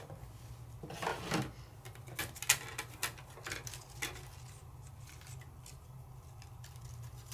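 Plastic die-cutting plates and a thin metal die being handled on the machine's platform: the top cutting plate is lifted off and set down and the die is lifted from the cut paper, giving light scattered clicks and taps, the loudest a brief scrape and knock about a second in.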